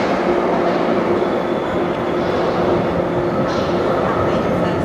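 A London Underground 1972 Stock deep-tube train pulling out of the platform and running off into the tunnel. It makes a steady rumble with a constant low hum, and brief hisses come shortly after the start and again about three and a half seconds in.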